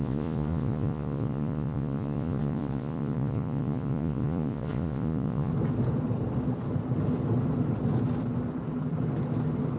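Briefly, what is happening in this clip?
Steady engine and tyre road noise heard inside the cabin of a moving car, a constant low rumble.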